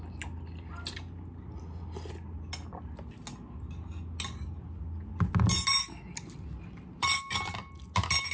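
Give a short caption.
A metal spoon clinking and scraping against a ceramic bowl while the last of the noodle soup is scooped out.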